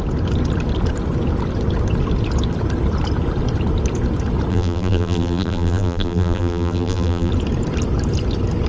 Water: Falls of the Ohio - Falls of the Ohio, Kentucky State Park
Small rock overhang